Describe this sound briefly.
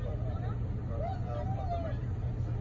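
Sydney Metro train running through a tunnel, heard from inside the front of the carriage: a steady low hum with running noise, with faint passenger chatter over it.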